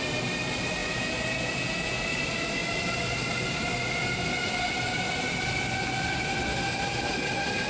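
Fuxing Hao high-speed electric train pulling away from the platform: its traction motors whine, rising slowly and evenly in pitch as it gathers speed, over a steady rumble that grows a little louder.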